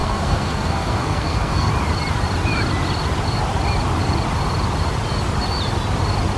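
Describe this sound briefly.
Open-meadow ambience under a thunderstorm front.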